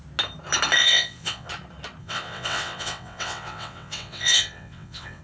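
Metal weight plates clinking and clanking against each other and an adjustable dumbbell handle as they are handled. The clanks ring, and the loudest comes about a second in, with another about four and a half seconds in.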